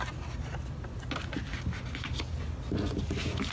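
Cardstock panels being handled on a table: faint paper rustles and a few light taps, the sharpest just before the end.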